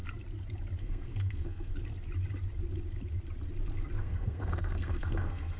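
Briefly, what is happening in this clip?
Steady low underwater rumble of water rushing past a camera as a spearfisher swims toward the surface.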